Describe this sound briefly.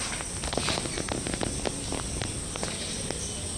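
Steady high-pitched insect chirring in the background, with scattered short clicks and knocks.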